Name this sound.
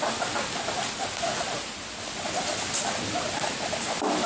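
guinea pig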